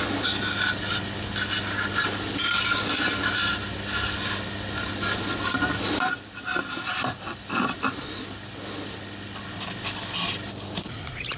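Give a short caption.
Clinks, taps and scrapes of aluminium sheet parts and small metal hand tools handled on a steel plate on a workbench, with a low steady hum through most of it.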